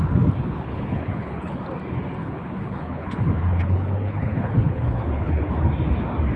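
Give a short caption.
An aircraft passing overhead.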